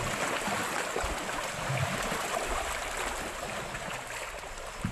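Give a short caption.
Lake water lapping and splashing against shoreline rocks, a steady watery wash.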